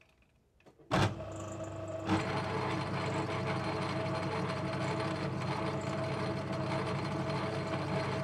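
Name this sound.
lathe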